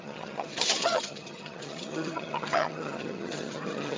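Chickens clucking: a few short calls about a second in and again near three seconds, over a low background of outdoor ambience.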